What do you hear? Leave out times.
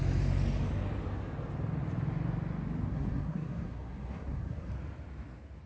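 A road vehicle passing.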